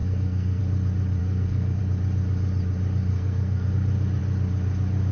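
Vehicle engine idling steadily while warming up after a cold start, an even low drone with no change in speed.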